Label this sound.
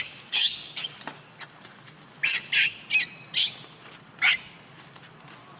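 monkey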